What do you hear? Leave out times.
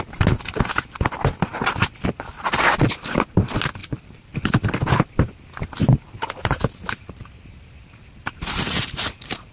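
Packaging being handled during an unboxing: a plastic bag and the oral irrigator's cardboard box rustle and crinkle in short bursts, with scattered sharp clicks and knocks. There are brief pauses between bursts.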